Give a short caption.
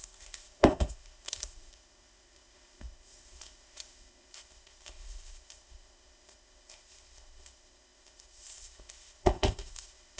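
Trading cards in plastic sleeves being handled and set on a table, with scattered clicks and two sharp taps.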